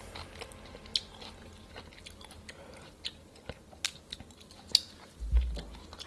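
Wooden chopsticks picking through saucy braised saury and green onion kimchi in a cast-iron pan: scattered faint clicks and small wet sounds, with one dull low thump about five seconds in.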